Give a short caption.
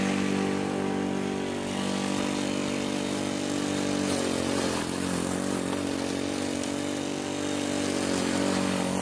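Troy-Bilt walk-behind gas lawn mower running steadily while cutting tall, thick grass.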